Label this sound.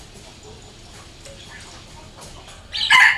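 rooster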